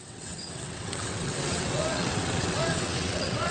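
Outdoor street ambience: a steady rumble of traffic with scattered distant voices, cutting in abruptly at the start.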